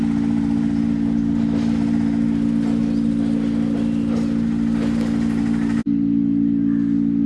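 A steady, unchanging engine-like hum, as from a motor or generator running nearby, with a brief break about five and a half seconds in.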